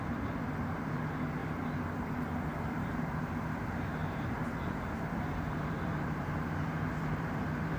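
Montreal Metro AZUR rubber-tyred train running, heard from inside the car: a steady rumble with a constant low hum.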